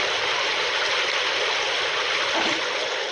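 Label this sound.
white noise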